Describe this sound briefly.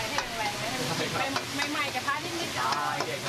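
Wok stir-frying over a high gas flame: curry paste and long beans sizzling in hot oil, with a metal spatula scraping and clacking against the wok many times.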